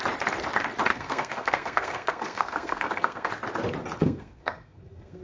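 Audience applauding, fading out about four seconds in, then a single thump.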